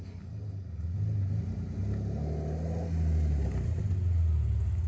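BMW E36 3 Series coupe's engine and exhaust running loudly at low speed, the pitch rising and falling with the throttle, then settling into an even, fast low pulse about four seconds in.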